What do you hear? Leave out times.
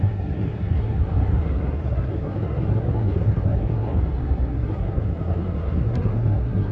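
Steady low rumble of a vehicle's engine and tyres, heard from inside the cab as it creeps along over snow.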